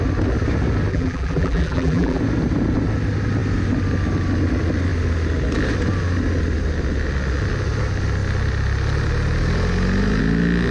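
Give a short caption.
Motorcycle engine running under way with wind rushing past, heard from on the bike.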